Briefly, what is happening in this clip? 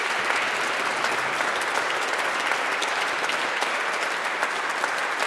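Audience applauding: a short silence.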